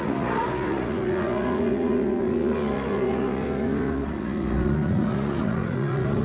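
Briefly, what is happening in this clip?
Off-road race truck engine revving hard as the truck laps a dirt track, its pitch rising and falling over and over as the driver accelerates and lifts off through the turns.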